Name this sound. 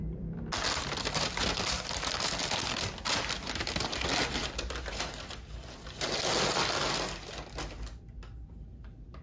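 wrapping paper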